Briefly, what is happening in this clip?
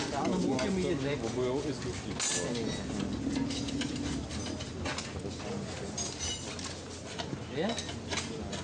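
Metal tyre levers clinking and knocking against the spoked rim of an enduro wheel while a knobby tyre is levered off, many sharp clicks scattered throughout, over a background of voices.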